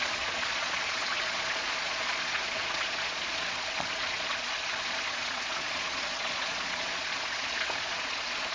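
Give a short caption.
Chicken pieces sizzling steadily as they deep-fry in hot cooking oil in a wok, with a few brief sharp clicks as more pieces go in and are moved about.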